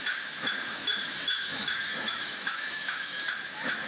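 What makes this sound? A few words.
spot welder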